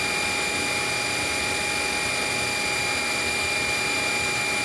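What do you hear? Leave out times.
Haas VF-9 CNC vertical machining center running a program: steady machine noise with whining tones.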